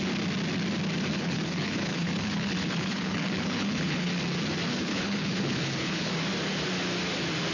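Light modified pulling tractor's engine run flat out under full load, dragging the weight-transfer sled down the track: a loud, steady, unbroken engine noise.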